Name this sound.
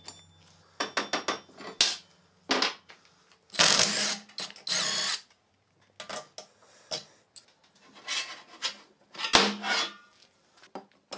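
power tool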